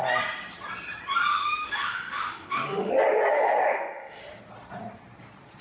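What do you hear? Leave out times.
Formosan mountain dogs vocalizing as they play together.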